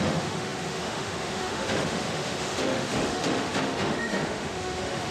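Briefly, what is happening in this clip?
Freight train of Eanos open wagons rolling past.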